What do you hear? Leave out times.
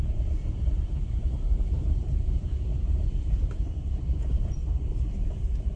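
Steady low engine and road noise, heard from inside a moving car.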